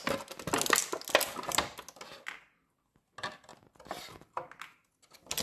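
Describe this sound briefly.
Plastic packaging crackling and small plastic pieces clicking as accessory hands are taken out of an action-figure box's plastic tray.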